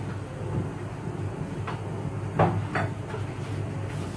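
Steady low hum with three light clicks or knocks about two to three seconds in, from kitchen items being handled on the counter.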